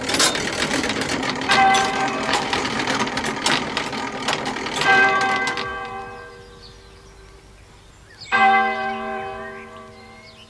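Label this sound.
church clock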